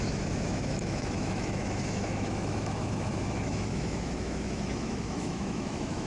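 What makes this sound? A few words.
truck engine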